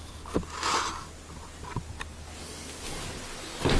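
Low steady hum of an electric potter's wheel motor, fading out about two and a half seconds in, with a few small handling clicks, a short hiss about half a second in, and a knock right at the end.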